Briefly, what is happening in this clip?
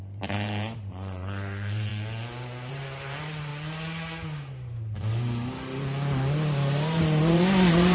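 Fiat Uno's engine revving hard as it is driven around a dirt gymkhana course. Its pitch climbs and drops again and again, with several short dips.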